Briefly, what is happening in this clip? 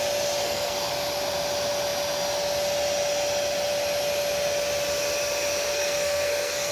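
Hoover PowerDash GO pet spot cleaner's suction motor running with a steady whine and hiss as its hand tool is worked over damp carpet.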